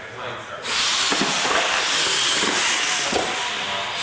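Radio-controlled monster trucks launching down a concrete drag strip: a loud, steady whir and hiss of motors and tyres starts suddenly about a second in. A few short knocks come through it as they run over the course.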